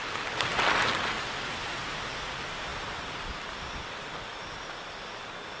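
Steady hiss of heavy rain falling during a thunderstorm, with a brief louder rush about half a second in and one sharp click near the end.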